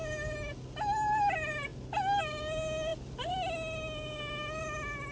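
Golden Retriever puppy whining, four high-pitched cries in a row, the last drawn out for over two seconds. She is distressed at riding in the car.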